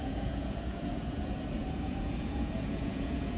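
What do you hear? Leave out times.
Trenitalia Rock double-deck electric multiple unit passing along the station track.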